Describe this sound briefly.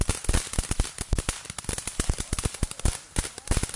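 Ground fountain firework spraying sparks.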